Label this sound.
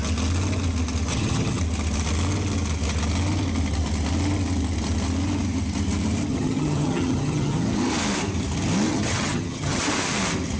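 car engine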